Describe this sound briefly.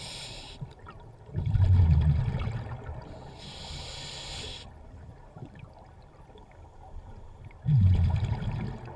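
Scuba diver breathing through a demand regulator underwater, slow and regular.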